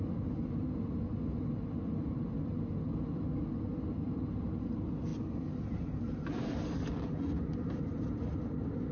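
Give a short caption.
Combustion fan of a Potterton Kingfisher MF gas boiler running steadily with a low hum, a boiler fan fault where the fan runs while the air pressure switch has yet to prove airflow for ignition.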